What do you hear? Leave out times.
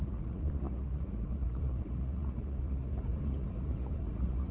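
Underwater ambience: a steady, deep, muffled rumble of moving water with faint scattered clicks and ticks over it.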